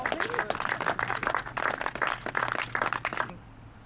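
Audience applauding, a dense patter of many hands clapping that stops abruptly near the end.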